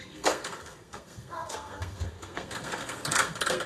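Motorized Santa's Ski Slope Christmas ornament running, its lift and track mechanism giving off irregular clicks and clatter.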